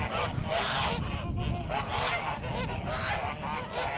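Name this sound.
goose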